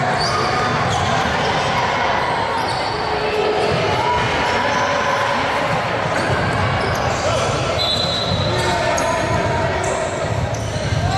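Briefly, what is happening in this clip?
Basketball being dribbled and bounced on a hardwood gym floor during a game, with players' and spectators' voices echoing in the large hall. A few brief high-pitched tones cut through.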